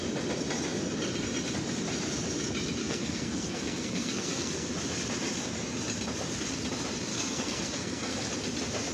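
A rail train's freight cars, flatcars loaded with rail racks, rolling steadily past, with the wheels running on the track in a continuous rumble.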